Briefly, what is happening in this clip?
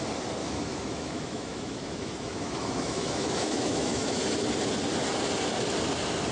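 Ocean surf: waves breaking and washing in a continuous rush.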